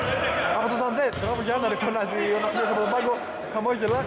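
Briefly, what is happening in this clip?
A basketball bouncing on a hardwood gym floor amid players' voices calling out, all carrying the echo of a large sports hall.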